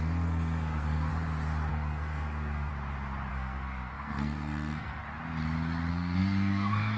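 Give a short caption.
Renli RL1500 buggy's Chery 1.5-litre four-cylinder petrol engine running as the buggy drives away.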